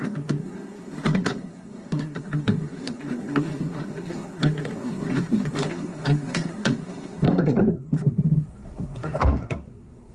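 A screwdriver and hands working the dishwasher drain-hose clamp on top of a garbage disposal: scattered clicks, taps and small knocks. About three-quarters of the way through comes a louder stretch of clunking and handling noise.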